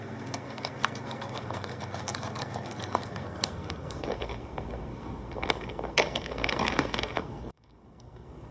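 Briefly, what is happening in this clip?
Clear plastic packaging crinkling and crackling in several bursts as it is handled and cut open with scissors.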